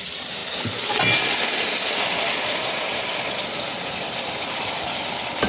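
Oil sizzling in a pot of frying onions, swelling about a second in as marinated beef chunks are tipped in from a metal bowl, with a few knocks of the bowl against the pot.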